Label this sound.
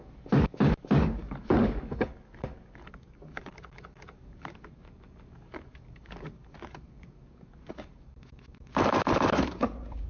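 gunshots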